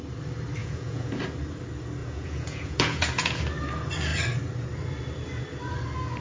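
A few sharp metallic clinks on an aluminium kadhai about three seconds in, then a short scraping hiss, over a steady low hum. Whole spices are sitting in the oil in the pan.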